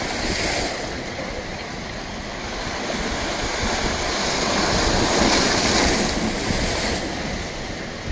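Wind rushing over a phone's microphone, with small waves washing on the bay. The rush swells louder about halfway through and eases near the end.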